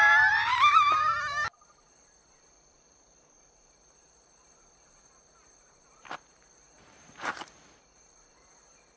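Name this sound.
girl crying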